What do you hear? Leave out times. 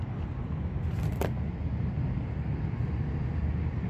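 Steady low outdoor background rumble.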